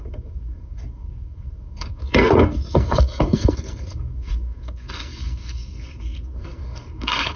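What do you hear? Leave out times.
Pliers and a small coin being handled.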